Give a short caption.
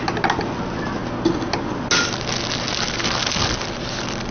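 Kitchen clatter.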